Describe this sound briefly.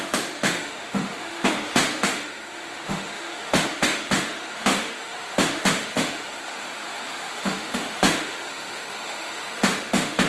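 Boxing gloves slapping sharply against a trainer's focus mitts in quick combinations of about three strikes, with short pauses between combinations.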